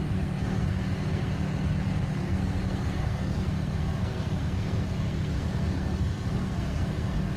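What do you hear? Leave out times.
Vehicle engine idling: a steady, even low hum.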